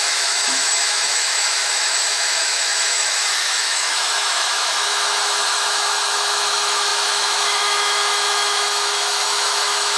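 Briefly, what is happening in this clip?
Handheld DeWalt electric router running steadily, its bit cutting into a carved wooden sign along the edges of the letters, with a constant motor whine.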